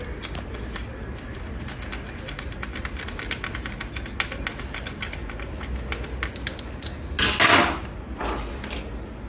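A screwdriver turns a small screw through a router's circuit board into its plastic housing, making a run of fine, rapid ticks and clicks. About seven and a half seconds in there is a brief, louder handling noise, followed by a weaker one.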